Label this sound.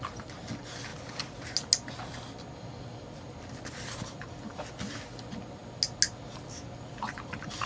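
clicker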